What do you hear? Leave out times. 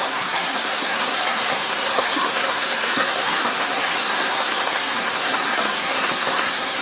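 Small woodland waterfall trickling and splashing down a rock ledge into a pool: a steady rush of falling water.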